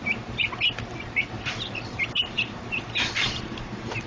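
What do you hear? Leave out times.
A brood of young chicks peeping.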